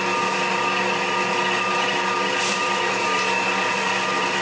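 A steady mechanical hum made of several constant tones over a light hiss, holding even without change.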